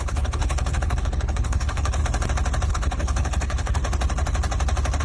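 A loud, fast, even rattle of sharp strokes, like machine-gun fire. It starts and stops abruptly.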